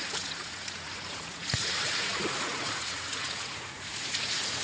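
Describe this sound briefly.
Small waves washing onto a shallow sandy shore.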